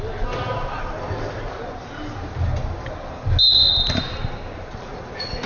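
Gym ambience with a basketball being bounced on a hardwood court, and one short, high referee's whistle blast about three and a half seconds in.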